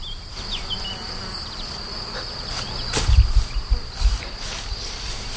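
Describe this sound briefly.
Insects chirring in a steady high trill, a summer cricket chorus of the background ambience.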